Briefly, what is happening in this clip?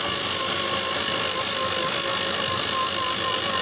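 Harbor Freight 2000 lb 12-volt marine winch (#61237) running under heavy load, its motor and gear train whining steadily as it drags a seized tractor up onto a trailer.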